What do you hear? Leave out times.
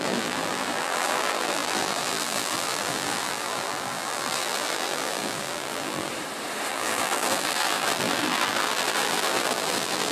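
Ocean surf breaking and washing up the beach.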